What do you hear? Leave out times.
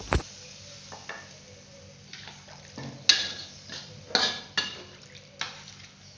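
Water poured into a hot wok of frying aromatics hisses and sizzles with crackling.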